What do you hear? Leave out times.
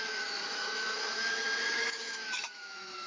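Electric meat grinder mincing beef and onion: a few knocks.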